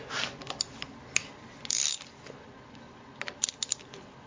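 Ratchet wrench clicking in short, uneven strokes, with scattered metal clicks, while loosening the clamp screws of a motorcycle clutch master cylinder on the handlebar; a brief scrape about two seconds in.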